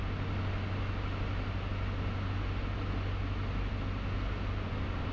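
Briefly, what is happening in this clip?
Cessna 152's four-cylinder piston engine and propeller droning steadily in the cabin in flight.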